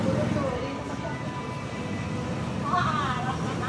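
Steady low rumble of passing road traffic, with brief faint voices near the start and about three seconds in.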